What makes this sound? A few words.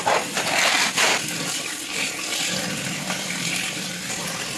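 pouring water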